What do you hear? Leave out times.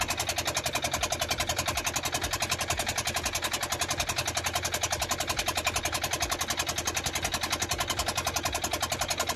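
Inboard engine of a motorized outrigger boat (bangka) running steadily under way, a fast, even engine beat.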